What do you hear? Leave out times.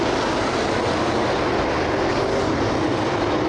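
A field of dirt late model race cars with GM 602 crate V8 engines running around the track in a steady, continuous engine drone.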